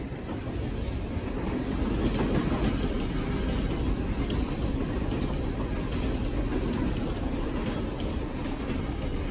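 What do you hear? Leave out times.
Freight cars of a manifest train, covered hoppers and tank cars, rolling past close by: a loud, steady rumble of steel wheels on the rails.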